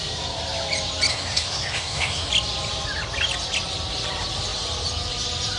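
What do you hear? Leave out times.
A flock of budgerigars chattering: many quick high chirps and warbles overlapping without a break, with a few louder sharp calls.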